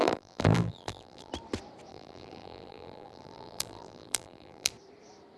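A telephone receiver is set down with a clunk, followed by a few knocks. Later comes a series of sharp, bright taps, about two a second, as a small tool pecks at the ice of a frozen toilet bowl. A faint wavering whistle lies underneath.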